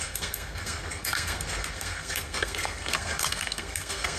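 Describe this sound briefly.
Metal spoon clinking and scraping against a ceramic bowl and a plastic yogurt cup while scooping yogurt, with a handful of sharp separate clinks over a low steady hum.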